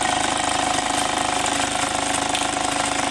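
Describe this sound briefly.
Mamod/Hobbies SE3 toy steam engine running steadily under steam: the rapid, even beat of its oscillating cylinder exhausting, with the light mechanical whir of its gears and flywheel.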